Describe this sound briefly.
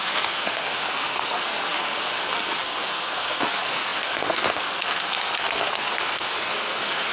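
Steady rushing of a mountain river.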